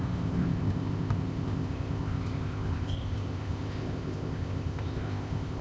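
Steady low rumble and hum of a large store's background noise, with no single event standing out.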